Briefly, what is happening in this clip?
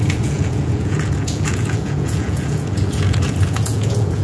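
A kitten crunching dry kibble, with pellets clicking against a plastic tray in irregular small crackles, over a steady low rumble.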